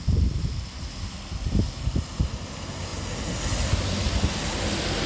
Soundscapes > Urban
Bus moving at 25 kmph
Bus moving at 25 miles per hour: Rusty sound of gravel on the road, revving engine, street background sound. Recorded with Samsung galaxy A33 voice recorder. The sound is not processed. Recorded on clear afternoon winter in the Tampere, Finland.
street, field-recording